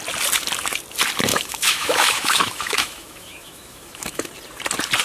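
Wet mud squelching and slapping in irregular short bursts as hands dig and feet shift in a muddy catfish hole, with a quieter pause about halfway through.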